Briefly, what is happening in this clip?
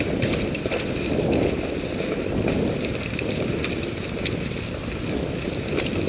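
Mountain bike rolling along a dirt singletrack: steady tyre and wind rumble with scattered sharp rattles and clicks from the bike over bumps.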